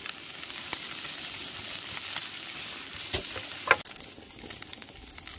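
Sundae and vegetables sizzling and crackling in a grill pan on a portable gas stove, stirred with a wooden spatula, with one sharp knock against the pan about four seconds in.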